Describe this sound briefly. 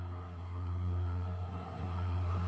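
ČD class 843 diesel railcar with its coaches passing close by. A steady low engine drone grows louder as it approaches.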